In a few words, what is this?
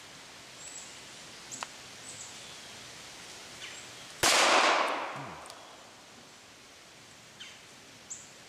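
revolver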